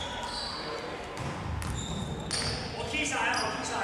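Indoor basketball game: sneakers squeaking briefly on the hardwood court, a ball bouncing, and players calling out, with the sound echoing around a large sports hall.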